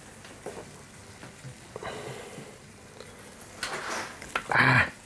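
Cooking utensils scrape and tap faintly on a baking tray and its parchment paper as roasted vegetables are lifted off it. Near the end there is a brief, louder burst of sound.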